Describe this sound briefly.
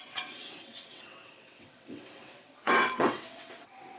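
Light clicks and rustles of kitchen handling as vegetable oil is poured from a plastic container over potato wedges on a foil-lined metal baking tray, over a faint steady hum.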